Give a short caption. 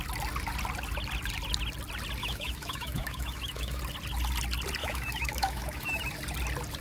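Shallow creek water trickling and babbling over pebbles, a steady close crackle of small ripples with a low rumble underneath.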